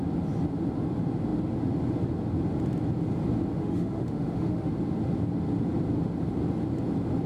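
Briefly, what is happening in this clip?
Steady cabin noise of an airliner in flight: engine and rushing-air noise heard from inside the cabin, mostly low and unchanging.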